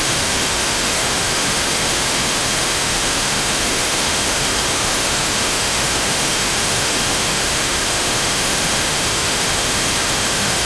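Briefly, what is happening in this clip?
Steady, loud static hiss with faint, high steady whine tones over it, unchanging throughout, with no other event.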